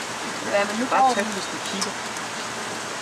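A steady background hiss with a short, quiet human voice saying a word or two about half a second in.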